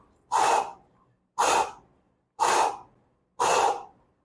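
A man's sharp, forceful exhalations while doing mountain climbers: four breaths pushed out about one a second, one with each knee drive, with silence between them.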